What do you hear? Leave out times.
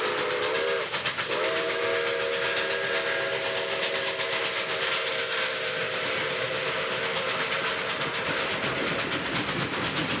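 Nickel Plate Road 765, a 2-8-4 Berkshire steam locomotive, sounding its chime whistle.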